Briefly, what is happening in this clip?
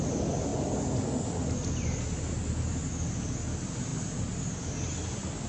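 Steady outdoor background noise with a low rumble and a constant high hiss, and a few faint short falling chirps.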